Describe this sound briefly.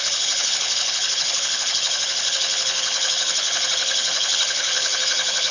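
Electric drill running steadily, driving a small prototype vertical auger conveyor that lifts sand.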